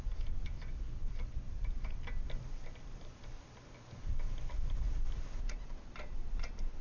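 Light metallic clicking and ticking of lug nuts being spun off the wheel studs by hand. There are a few sharper clicks around five and a half to six and a half seconds in, over a low rumble.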